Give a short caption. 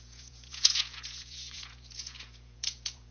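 Scattered rustling and crinkling noises with a few sharp clicks.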